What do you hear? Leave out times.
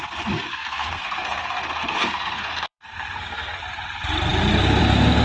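Sonalika DI-50 RX Supreme tractor's diesel engine working hard under load, pulling up a muddy bank with its front wheels lifting. Its pitch rises and falls as it is revved, and the sound breaks off abruptly a couple of times.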